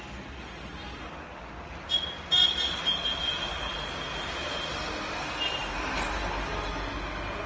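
Steady low rumble of road traffic, with a vehicle horn tooting about two seconds in and a shorter toot a few seconds later.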